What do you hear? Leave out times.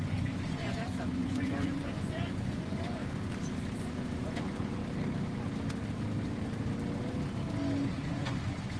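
1978 Chevrolet pickup's engine pulling a weight-transfer sled under load.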